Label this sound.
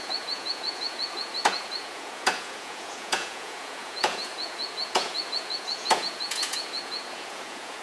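animal call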